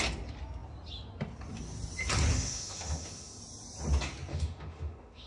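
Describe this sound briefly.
Small birds chirping throughout.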